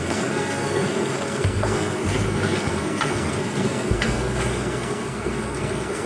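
Julienned ginger and garlic sizzling in hot oil in a wok as they fry toward crispness, stirred and tossed with a spatula, which clicks against the pan a few times.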